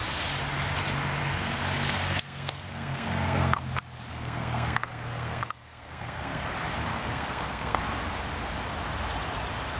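A motor vehicle's engine hums low and steady through the first half, then fades. Underneath, a push broom's bristles scrape across concrete.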